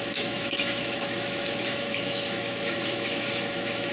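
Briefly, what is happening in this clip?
A man chewing a mouthful of hamburger, with scattered short, wet mouth clicks, over a steady electrical hum.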